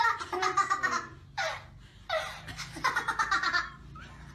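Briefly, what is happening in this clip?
People laughing in repeated bursts of giggles, over a steady low hum.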